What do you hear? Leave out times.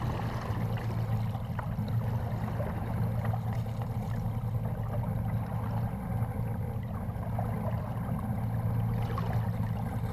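Water lapping and gurgling against the hull of a plastic fishing kayak on choppy water, over a steady low hum.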